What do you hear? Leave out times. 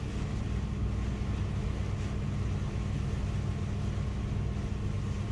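Heavy rain pelting the windshield and roof of a truck cab, over the steady hum of the truck's engine and tyres on the flooded highway, heard from inside the cab.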